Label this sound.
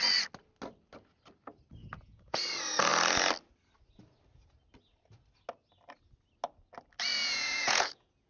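cordless drill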